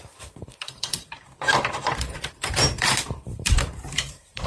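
Door being unlocked and opened: a string of clicks, rattles and knocks, the heaviest a deep thump near the end.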